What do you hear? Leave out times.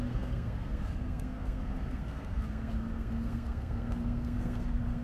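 Road traffic rumbling low and steadily.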